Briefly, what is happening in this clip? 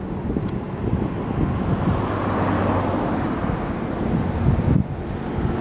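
Road traffic: a motor vehicle passing.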